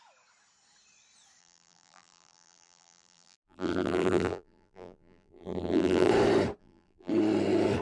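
Brown bear roaring three times, each roar about a second long, starting about three and a half seconds in.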